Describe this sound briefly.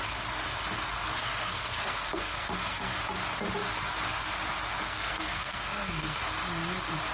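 Diced pork sizzling as it fries in hot oil in a pan, a steady hiss, with occasional taps and scrapes of a slotted spatula stirring the pieces as they brown.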